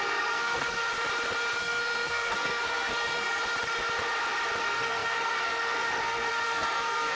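Protest crowd blowing horns and whistles together: many held tones at different pitches sounding at once, loud and unbroken.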